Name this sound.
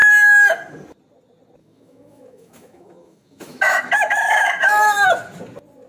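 rooster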